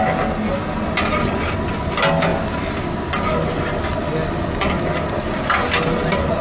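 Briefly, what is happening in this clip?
Sliced onions frying in hot oil in a large aluminium pot, sizzling steadily.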